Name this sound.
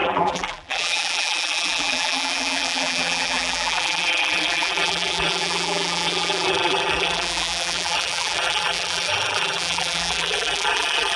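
pry bar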